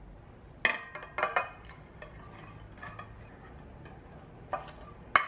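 A ceramic plate clinking against the rim of a stainless steel pot while food is scraped off it with a wooden spatula: about seven sharp, ringing clinks, the loudest about half a second in and near the end.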